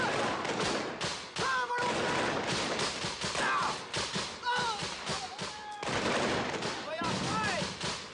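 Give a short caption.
A large crowd of men shouting as they advance.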